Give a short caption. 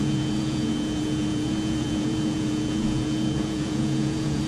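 RIDGID K9-306 flex-shaft drain machine spinning its cable in a grease-clogged drain line.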